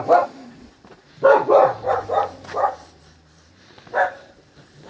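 A dog barking in short runs: a few barks at the start, a quick series of about five around the middle, and a single bark near the end.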